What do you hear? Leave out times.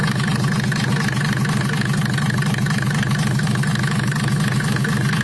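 Mercedes-Benz diesel engine idling steadily.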